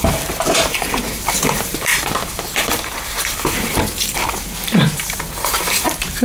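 Hands handling unboxing packaging and a booklet: scattered light clicks and soft rustles of paper and plastic. Two brief low vocal sounds fall in pitch, about four and a half seconds in and again near the end.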